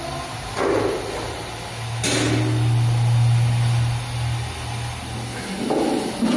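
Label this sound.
rolling pin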